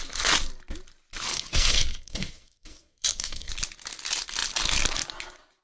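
A yellow padded mailer being torn open and crumpled in several noisy bursts, with a few sharp clicks as hard plastic graded-card slabs are pulled out of it.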